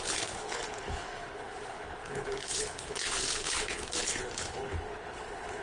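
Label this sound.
plastic wrapping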